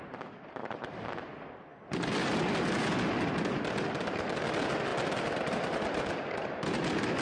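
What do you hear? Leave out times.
Mascletà by Pirotecnia Vulcano: dense, unbroken strings of firecrackers (masclets) going off in a continuous rattle of bangs.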